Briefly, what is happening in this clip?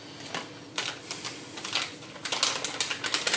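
Hands handling a small clear plastic bag and parts on a workbench.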